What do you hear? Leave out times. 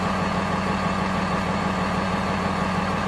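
A vehicle engine idling steadily, a truck-like engine hum that cuts in abruptly after a moment of silence.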